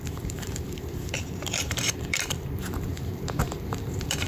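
A few sharp plastic clicks over rustling handling noise, the loudest about two seconds in, as the wiring harness plug of a Task Racing rechargeable light bar is pushed into its socket.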